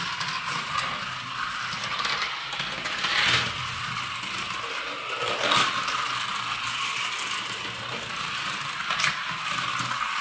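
Small battery-powered toy jeep running along a flexible plastic track: its electric motor whirs steadily, with a few sharp clicks along the way.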